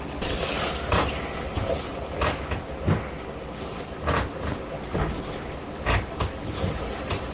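Roti dough being mixed by hand in a ceramic bowl: irregular light knocks and clinks against the bowl, about ten in all.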